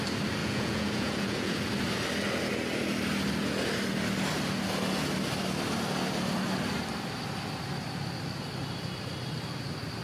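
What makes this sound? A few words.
traffic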